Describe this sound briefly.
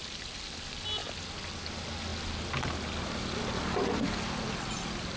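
Masala-coated quail pieces deep-frying in hot oil in an iron kadai: a steady sizzling hiss of bubbling oil.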